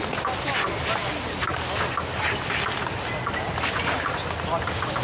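Table tennis rally on an outdoor concrete table: a string of sharp clicks, one or two a second, as the ball is struck by the bats and bounces on the table. Faint voices of people nearby run under the clicks.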